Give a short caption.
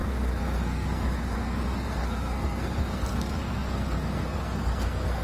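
Allis-Chalmers Series IV farm tractor engine running steadily.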